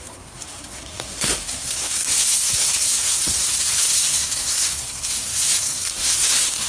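Crackling and rustling of dry pine needles and fallen leaves being disturbed, starting about a second in, with a few sharp clicks.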